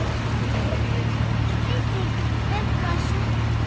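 Sightseeing boat's engine running with a steady low hum, with faint chatter from passengers on deck.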